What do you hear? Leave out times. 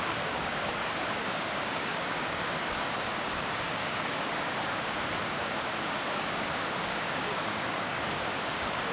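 Steady rushing of running water, an even hiss that holds at one level throughout.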